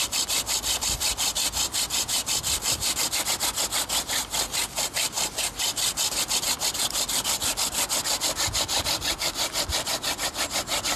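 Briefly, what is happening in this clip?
Hand-drill friction fire.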